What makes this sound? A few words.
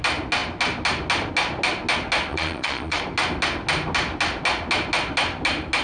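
tower clock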